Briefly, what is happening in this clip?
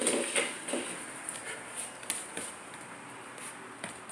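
Border collie puppy moving about on a hardwood floor around a plastic cup, with scattered sharp taps and knocks.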